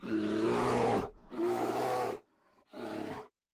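An animal roaring three times. The first two roars last about a second each, and the third is shorter and ends about three and a half seconds in.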